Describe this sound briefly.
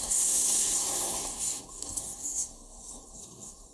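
Folded paper flowers rustling and sliding over a wooden tabletop as hands gather them, in irregular scratchy bursts.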